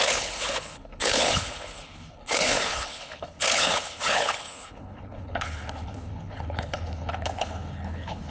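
A tool undoing the fasteners of the hybrid battery's control module, in four short noisy bursts about a second apart. After that come lighter clicks of the module being handled and lifted out, over a faint low hum.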